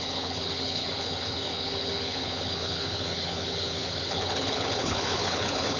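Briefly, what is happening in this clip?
Tractor running steadily while pulling a grass tedder.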